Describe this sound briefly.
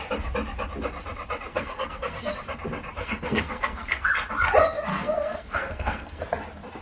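A mother dog panting steadily in quick, even breaths while her puppies nurse.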